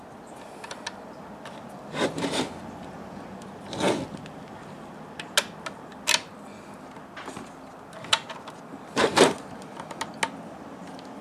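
Intermittent handling of 3D-printed PETG plastic parts being fitted together: scattered short scrapes and rubs, with a couple of sharp clicks near the middle.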